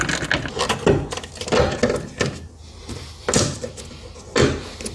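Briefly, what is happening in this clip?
Hand tool clicking and scraping as rusty fasteners on a car body are worked loose.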